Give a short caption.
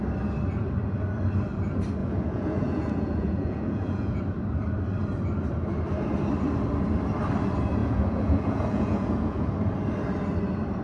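Double-stack container cars of a Canadian Pacific freight train rolling past close by: a steady rumble of steel wheels on the rails that swells now and then.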